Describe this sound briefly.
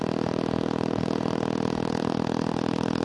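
2021 Husqvarna 701 Supermoto's single-cylinder four-stroke engine, fitted with a Wings exhaust, running at a steady cruise while riding.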